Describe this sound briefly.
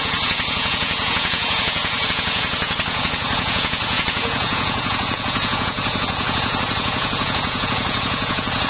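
Homemade bench circular saw ripping sengon timber: the large blade whines steadily as it cuts, over the even drone of the engine that drives it.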